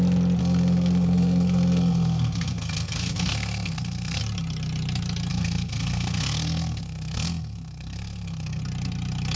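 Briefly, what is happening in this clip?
Mustang demolition derby car's engine heard from inside the stripped cabin.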